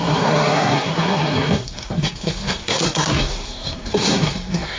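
Cardboard box being opened at the top: flaps and cardboard rustling and scraping, with a quick cluster of sharp scrapes and knocks about three seconds in.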